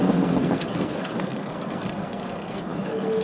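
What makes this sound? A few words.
truck engine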